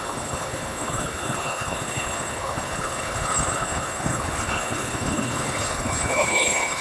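Electric motor and propeller of a Hobbico Electristar RC trainer plane in flight, a steady whine with thin high tones over a hiss. About five and a half seconds in, the pitch shifts slightly lower.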